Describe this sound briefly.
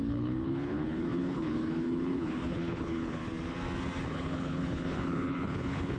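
Supermoto motorcycle engine heard onboard at race pace, its pitch rising and dropping again and again as it accelerates, shifts gear and backs off through the corners.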